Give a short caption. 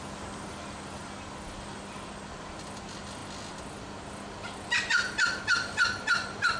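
Microwave oven running with a steady low hum.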